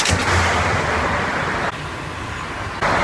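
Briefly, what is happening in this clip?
Keys jingling and clinking in someone's hands.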